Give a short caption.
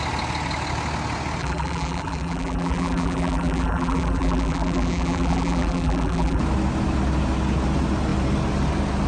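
Hino J08E inline-six turbo diesel of a medium-duty box truck idling steadily, heard with the hood tilted open.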